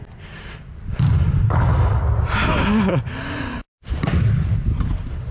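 Low rumbling movement and rubbing noise on a body-worn GoPro Hero 8's microphone during indoor soccer play, with a short shout about halfway through. The sound cuts out abruptly for a moment about three and a half seconds in, then comes back as lighter knocking and rumble.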